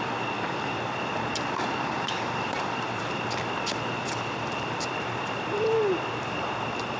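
Tennis ball being hit back and forth: sharp pops of the ball off racket strings and on the hard court, the two loudest about one and a half and two and a half seconds in, then fainter ones. A short low hoot rises and falls about five and a half seconds in, over a faint steady high tone.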